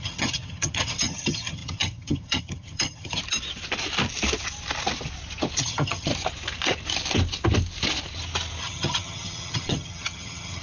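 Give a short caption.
Irregular knocks and metallic clinks of hand tools working on a wooden fishing boat's cabin and hold, which are being taken apart.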